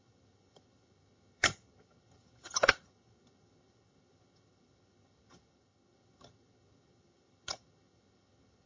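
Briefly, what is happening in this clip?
Thick slime with foam beads being pressed and stretched by hand, giving about ten sharp pops at irregular intervals.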